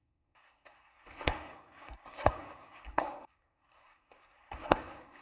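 Disc golf disc snapping off the fingertips on backhand throws: four sharp cracks about a second apart, each with a brief whoosh, with the thud of the plant foot under several of them.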